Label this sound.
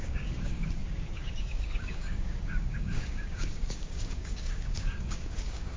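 footsteps, birds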